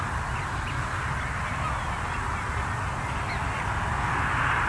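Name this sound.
shorebird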